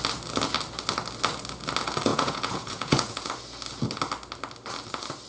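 Vinyl record surface noise from a stylus in the groove: faint, irregular crackles and pops over a low hum, with a couple of louder pops about three and four seconds in.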